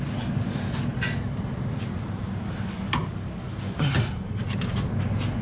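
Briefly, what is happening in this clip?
Scattered metal knocks and clunks as a dog-box transmission on a jack is worked up into the bellhousing.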